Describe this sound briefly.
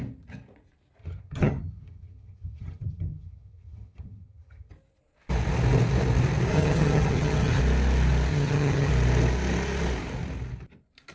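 Electric jigsaw cutting slots into a thick hardwood board.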